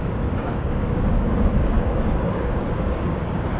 Tempelhof, Berlin - wind in fence
Berlin, Tempelhof airfield, metal fence, wind resonances
(SD702, AudioTechnica BP4025)
Deutschland, European Union, 18 November